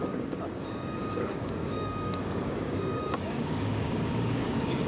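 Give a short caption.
A vehicle engine runs with a wavering pitch.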